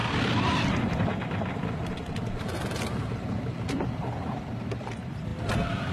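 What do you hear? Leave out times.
Motor vehicle noise: an engine running.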